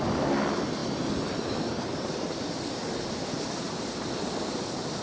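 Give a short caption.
Helicopter engine and rotor running steadily, heard from inside the cabin: a loud, even rush with a steady high whine over it.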